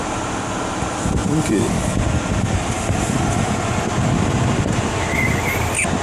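Steady whir of a grow-tent ventilation fan, with a few faint murmured words and light handling knocks.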